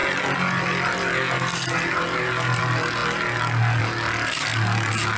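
Two Hasbro Beyblade Burst spinning tops whirring in a plastic stadium: a steady low hum that wavers in pitch, with a few light clacks as they knock together.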